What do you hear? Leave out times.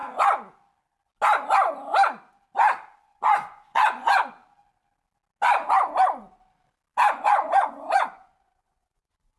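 Small dog barking in quick runs of two to four sharp barks, with short pauses between the runs.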